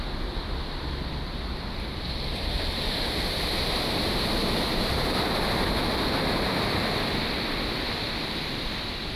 博愛里, Chenggong Township - Sound of the waves
Traffic Sound, Sound of the waves, The weather is very hot
8 September 2014, 11:27